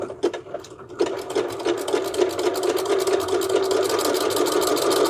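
Electric domestic sewing machine zigzag-stitching the raw edge of a fabric panel to stop it fraying. It starts with a few slow needle strokes, then picks up speed into a fast, even rhythm of stitches over the motor's steady hum, growing louder as it runs.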